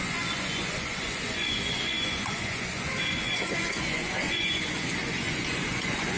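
Busy street ambience around a food stall: a steady traffic rumble and background chatter, with a few sharp clinks of a ladle against steel pans, about two and a half and four seconds in.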